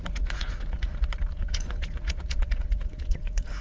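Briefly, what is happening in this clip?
A person chewing and biting food, with scattered small crunches and clicks and a couple of louder rustling bursts, over a steady low hum.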